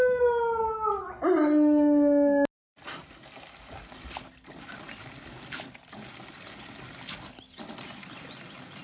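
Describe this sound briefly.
Small dog howling: three long calls, each falling in pitch.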